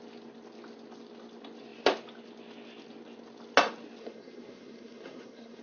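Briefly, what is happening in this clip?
Oil and butter sizzling faintly in a skillet heating on the stove.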